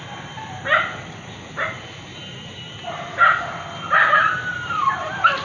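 Small white hunting dog on a leash barking at wild boar quarry: single barks about a second apart, then a quick run of high yips near the end as it lunges.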